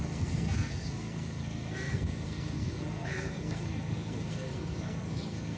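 Crows cawing a few times over a steady low hum.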